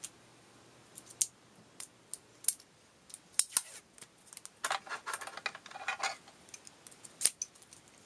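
Hands handling a roll of shiny plastic tape and small tools on a desk: scattered light clicks and ticks, with a short stretch of rustling and scraping about five seconds in.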